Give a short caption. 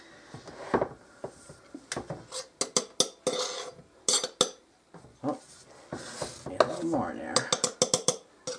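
A measuring cup and a knife clinking and scraping against a flour canister and a stainless steel mixing bowl as flour is scooped, levelled and tipped in. Many short, sharp clinks and scrapes come in irregular clusters.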